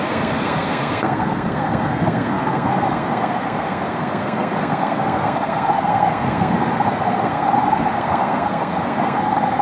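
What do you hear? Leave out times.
Steady rushing noise of whitewater rapids on the Ottawa River, a big standing wave breaking continuously.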